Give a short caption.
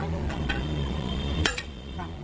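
A hand hammer strikes red-hot 20 mm steel rebar on an anvil, forging the flattened claw end of a crowbar. The blows are irregular, some coming in quick pairs or triples, with a brief metallic ring after several of them. A steady low hum runs underneath.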